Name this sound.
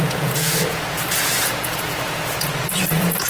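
yarn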